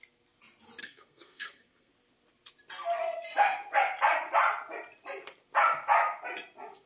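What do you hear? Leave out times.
Cutlery and dishes clinking.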